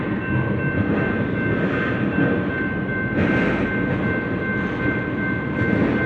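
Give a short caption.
A freight train of autorack cars rolling past a grade crossing: a steady rumble and clatter of wheels on the rails, with a thin steady high-pitched tone running over it.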